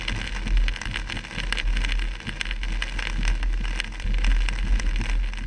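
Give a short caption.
Heavy rain pattering on a car's windshield and roof while driving, heard from inside the car, with tyres hissing on the flooded road and windshield wipers sweeping. A constant deep rumble of the moving car runs underneath.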